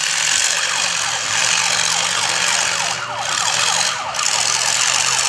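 Siren on a fire-rescue-themed demolition derby car, holding a high wail at first and then breaking into fast repeated sweeps, over the car's engine running.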